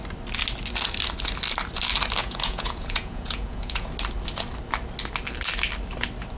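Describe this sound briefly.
Thin plastic crinkling with many small irregular clicks and snaps, as a small plastic toy capsule and its charm wrapping are handled and opened.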